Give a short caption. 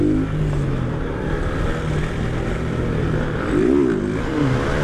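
Motorcycle engines running and revving, the pitch rising and falling again and again over a steady engine drone.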